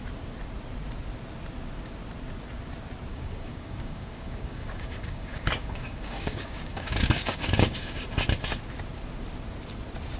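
Sheets of paper being handled and leafed through, with soft page ticks at first and a louder bout of crisp rustling about halfway through, then lighter rustles near the end.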